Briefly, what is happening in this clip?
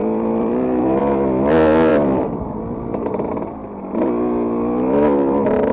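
Kawasaki KX125 two-stroke single-cylinder motocross engine under riding load, revving up and easing off again and again, its pitch rising and falling. Short, very loud stretches come several times.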